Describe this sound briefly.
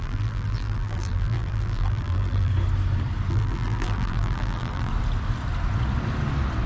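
Low, fluctuating rumble of wind buffeting an action camera's microphone.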